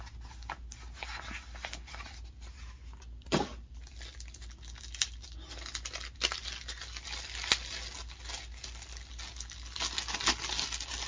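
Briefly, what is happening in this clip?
Plastic packaging bag and padded paper mailer crinkling and tearing as an item is unwrapped by hand.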